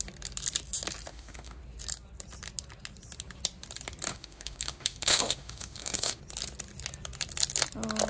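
Foil trading-card pack being torn open by hand along its crimped seal, the wrapper crinkling: a run of crackles and rips, the loudest about five seconds in.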